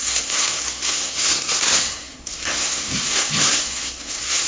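Plastic courier mailer bag crinkling and rustling as it is cut and pulled open by hand, loudest about two seconds in.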